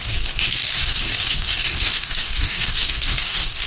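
Continuous fine crackling of potato chips and their bag while they are being eaten: dry crunching and crinkling close to the microphone.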